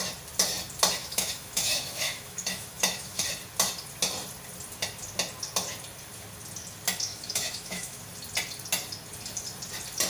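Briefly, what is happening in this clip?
Garlic frying in oil in a metal wok with a steady sizzle, while a metal ladle clinks and scrapes against the wok.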